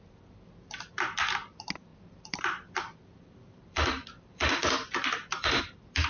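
Computer keyboard typing: a few scattered key clicks, then a quicker run of keystrokes in the second half.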